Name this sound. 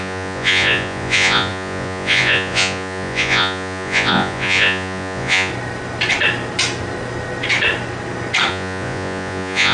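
clicks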